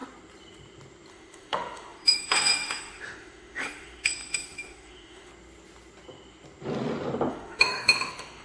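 Metal spoon clinking against ceramic bowls: a series of separate sharp clinks, each with a short ring, in two clusters.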